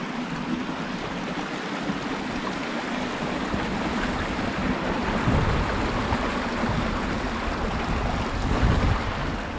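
A mountain stream rushing steadily.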